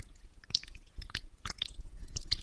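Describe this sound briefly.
Fingertips spreading and pressing moisturising lotion over a mannequin's face close to the microphone: a dense, irregular run of small wet, sticky clicks and squishes.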